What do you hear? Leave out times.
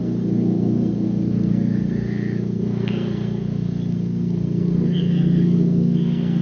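A low, steady hum of several tones that slowly fades, with a few faint, short rustles of Cat5e wire pairs being untwisted by hand.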